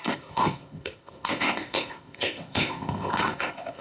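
Fingerboard being flicked and landed on a wooden Blackriver Box 3 ramp: a rapid, irregular run of sharp wooden clacks and taps from the deck popping and the wheels landing on the wood.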